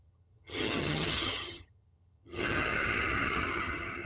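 A man breathing audibly into a close microphone: two long breaths, the first lasting about a second, the second starting about halfway through and trailing off slowly.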